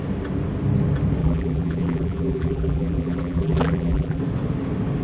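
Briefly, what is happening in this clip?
Steady low road and engine rumble heard from inside a moving vehicle in slow city traffic.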